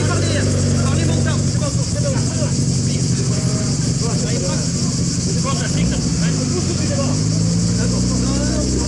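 Rally car's engine running at a steady idle under a crowd of people calling out to each other. About six and a half seconds in, the engine revs rise in pitch.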